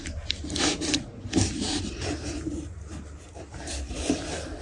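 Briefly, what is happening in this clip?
Hands rubbing, folding and pressing thin dough on a wooden pastry board: soft, irregular rustling with a few light taps.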